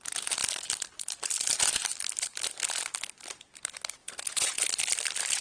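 Gold foil wrapper crinkling and crackling as hands unwrap and crumple it: a continuous run of quick, irregular crackles.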